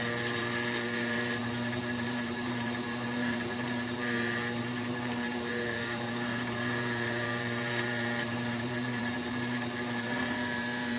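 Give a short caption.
The high-speed router spindle of an AOKE CNC flatbed cutter milling E-flute corrugated board, running steadily over the machine's hum.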